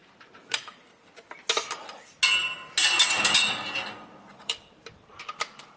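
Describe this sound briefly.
Irregular metal clicks, clanks and rattles as a bucking dummy is strapped onto a young bucking bull's back in a steel chute: buckles, rope and chute bars knocking.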